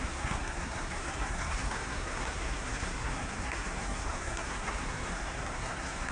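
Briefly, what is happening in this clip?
Steady rain sound, an even hiss with scattered faint drop ticks over a low rumble.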